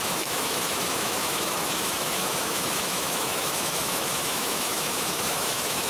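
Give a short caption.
Steady rainfall: a faint, even hiss of rain on a surface, unchanging throughout.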